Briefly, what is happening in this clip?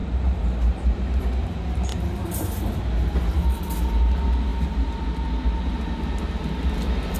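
Low, steady rumble of a train at the station platform.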